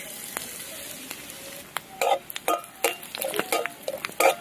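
Crushed mustard seeds and panch phoron sizzling in hot mustard oil in a metal kadai, a steady hiss for about two seconds. Then a spatula stirs them, with a run of sharp clicks and knocks against the pan.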